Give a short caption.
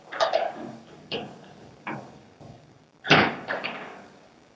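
Foosball table in play: the ball is struck by the rod figures and knocks against the table. About seven sharp clacks come at uneven intervals.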